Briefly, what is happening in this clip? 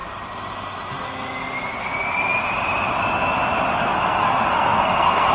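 Gulfstream G650ER's twin Rolls-Royce BR725 turbofans spooling up.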